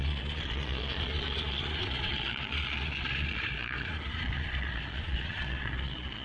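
Steady rolling noise of skate and scooter wheels on asphalt, a continuous hiss, under a constant low rumble of wind buffeting the microphone while moving.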